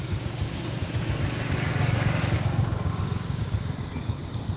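Motorbike engine running, with a steady low rumble and a swell that peaks about one and a half to two and a half seconds in and then eases.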